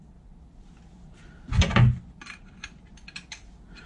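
Metal tools clinking as an adjustable reamer and spanner are handled and the reamer is fitted into a radius arm's bronze bush to check its size. There is one heavier knock about two seconds in, then a few light clicks.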